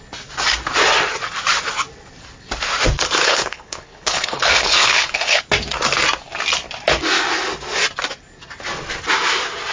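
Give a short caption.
Foam packing trays and plastic bags of engine-kit parts being lifted out of a wooden box, in irregular bursts of rustling and scraping with a few sharp knocks as trays are set down.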